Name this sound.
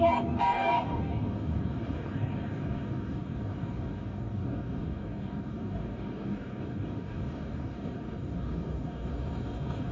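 steam train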